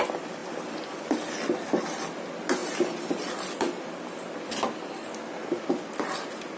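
A metal ladle stirring thick payasam in a metal pot, stirring in melted ghee, with irregular sharp clinks and scrapes each time it knocks the pot's side and bottom.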